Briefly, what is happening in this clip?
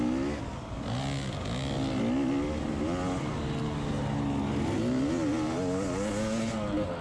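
Dirt bike engine revving up and down over and over as it is ridden hard.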